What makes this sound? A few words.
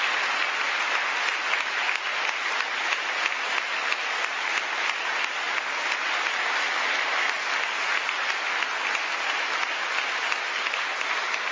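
applause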